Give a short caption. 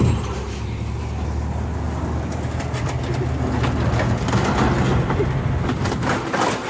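Garbage truck engine running steadily.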